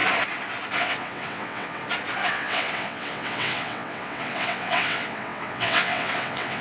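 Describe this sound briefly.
Crepe paper rustling and crackling faintly as a stack of sheets is folded back and forth into accordion pleats and pressed flat by fingers.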